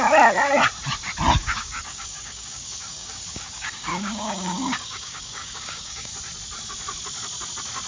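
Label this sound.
dog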